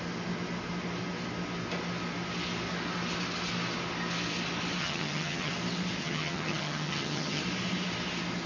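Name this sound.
industrial vacuum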